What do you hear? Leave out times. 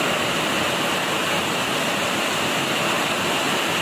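Heavy rain pouring steadily on trees and ground, a dense, even hiss.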